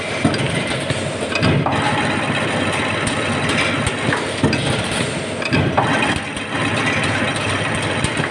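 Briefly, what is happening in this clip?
Chain link mesh making machine running, spiralling and weaving galvanized iron wire into fencing mesh: a steady mechanical clatter with repeated sharp metal knocks.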